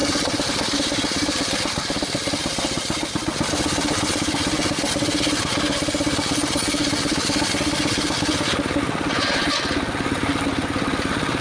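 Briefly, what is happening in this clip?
28 hp diesel engine running steadily under load, driving a mobile circular sawmill's saw blade as it cuts lengthwise through a log.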